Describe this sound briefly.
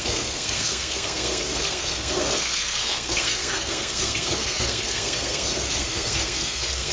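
Kitchen tap running steadily into the sink as soaked beef for soup is rinsed under the water.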